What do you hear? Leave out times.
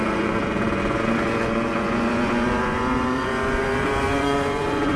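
Kawasaki Ninja 150 two-stroke single running through an aftermarket Aitech exhaust, with its airbox lid opened so the carburettor breathes freer.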